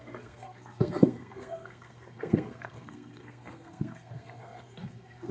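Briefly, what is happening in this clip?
A cooking utensil stirring noodles and sliced sponge gourd in a pan of broth, with a few knocks against the pan.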